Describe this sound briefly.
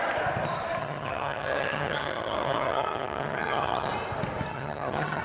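A basketball bouncing on a hardwood gym floor, mixed with the voices of players and spectators calling out, in a large gym.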